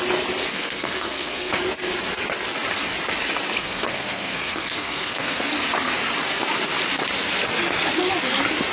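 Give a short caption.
Footsteps of several people walking on a paved path, a steady run of light shoe scuffs and taps.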